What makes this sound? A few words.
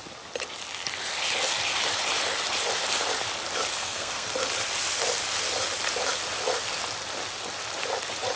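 frying food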